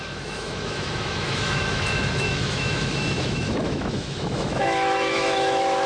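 Diesel freight locomotives rumbling as they approach, growing louder, then about five seconds in a locomotive air horn sounds a long, steady multi-note chord.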